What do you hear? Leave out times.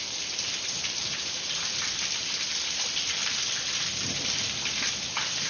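Heavy monsoon downpour splashing onto a flooded brick patio: a dense, steady hiss of rain hitting standing water.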